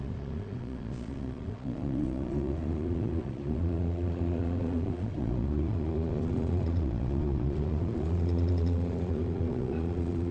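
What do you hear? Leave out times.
Irisbus Citelis 12 city bus heard from inside the cabin: engine rumble with a drivetrain whine whose pitch rises and falls as the bus drives.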